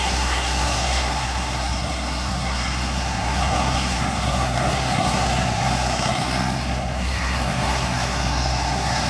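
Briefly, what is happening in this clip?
Micojet diesel power tiller engine running steadily under load as its rotary tines churn wet soil.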